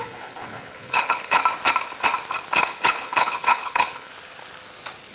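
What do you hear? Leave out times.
Wooden pepper mill grinding pepper over fish fillets frying in butter.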